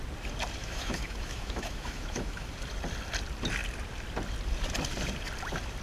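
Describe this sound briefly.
Water slapping and splashing irregularly against the hulls and outrigger floats of a Hobie Mirage Tandem Island trimaran moving slowly under sail, with a low wind rumble on the microphone.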